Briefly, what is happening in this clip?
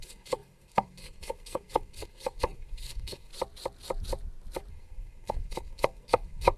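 A kitchen knife mincing red onion on a plastic cutting board.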